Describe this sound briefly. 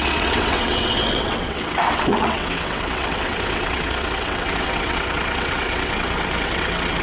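Heavy military truck's diesel engine running steadily, with a few short rising high squeals over it.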